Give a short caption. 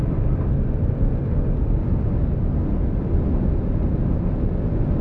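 Inside-cabin sound of a twin-turbo V8 performance car at very high speed, near 250 km/h: a steady, loud rush of wind and tyre noise with the engine's tone underneath.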